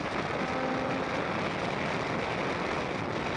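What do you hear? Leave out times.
2006 Triumph Daytona 675's inline-three engine accelerating hard through the gears.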